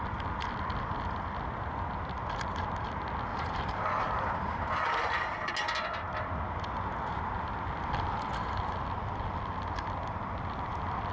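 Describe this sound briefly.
Riding noise from a fixed-gear bicycle heard through a camera mounted on the bike: a steady rumble of tyres on concrete and asphalt with wind on the microphone, and frequent small clicks and rattles from the bike over bumps.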